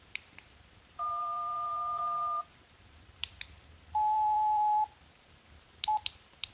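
LG flip phone's keypad tone for the 1 key, a steady two-note tone held for over a second to speed-dial voicemail, followed by a single steady beep of about a second and two short beeps near the end, with faint key clicks between. The phone has no service, so the voicemail call does not go through.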